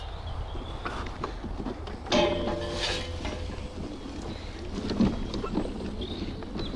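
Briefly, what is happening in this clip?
Galvanised steel field gate being opened by hand.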